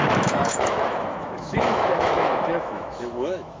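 A single bolt-action rifle shot about two seconds in, with a long echo that fades over a second or so; the echo of the shot before it is still dying away at the start.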